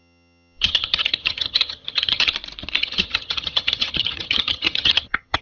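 Typing on a computer keyboard: a quick run of key clicks starting about half a second in, ending with two separate clicks.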